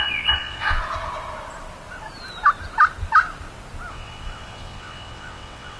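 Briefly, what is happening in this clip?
Wild turkey gobblers gobbling, in three loud rattling bouts with fainter gobbling between them.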